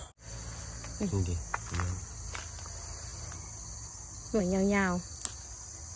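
A steady, high-pitched chorus of insects trilling in overgrown grass and vegetation, continuing unbroken under short bits of speech.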